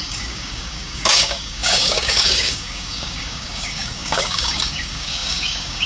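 Water scooped with a small plastic container from a plastic bucket and sloshed over a plate, with a sharp knock about a second in and a rush of splashing near the end.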